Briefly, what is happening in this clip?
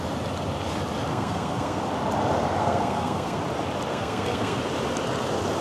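Steady rush of wind over the microphone of a camera on a moving bicycle, with city traffic in the background.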